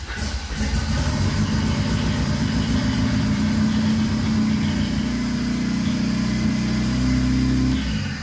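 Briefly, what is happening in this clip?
Turbocharged Ford Escort engine starting for the first time after its rebuild.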